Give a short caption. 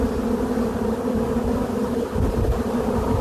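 Honeybees buzzing around an open hive as frames from a nucleus colony are worked: a steady, even hum.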